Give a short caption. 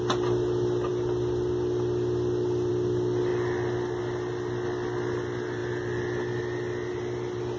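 1966 Admiral PK1369 vacuum-tube black-and-white TV humming steadily as it warms up just after switch-on, the mains hum growing gradually louder.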